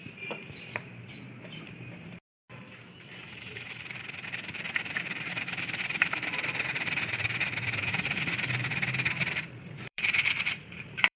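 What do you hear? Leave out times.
Rice flour being sieved through a fine plastic-mesh sieve over a steel bowl. A few light taps come first.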